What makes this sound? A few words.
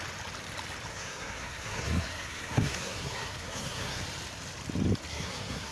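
wind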